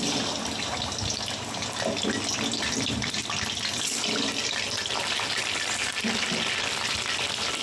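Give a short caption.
Chicken pieces deep-frying in hot coconut oil in a steel wok.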